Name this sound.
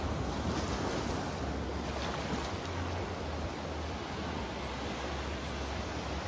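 ocean surf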